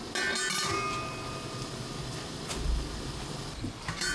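Stainless-steel stockpot lid clanking against the pot as it is handled, ringing on briefly after the first clank about half a second in. A second clatter comes near the end as the lid is lifted, over a low steady hiss.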